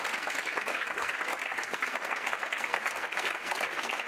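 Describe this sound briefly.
Audience applause, breaking out at once and holding steady and dense.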